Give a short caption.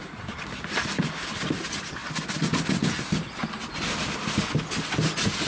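Lid of a large cardboard box being worked off: cardboard scraping and rubbing, with many scattered small knocks.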